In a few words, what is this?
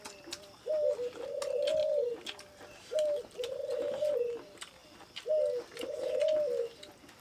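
dove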